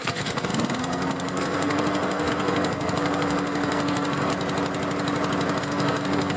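Honda GCV160 single-cylinder lawnmower engine pull-started, catching about half a second in and then running steadily. Its compression is restored now that the dents keeping the valves from shutting have been hammered out of the valve cover.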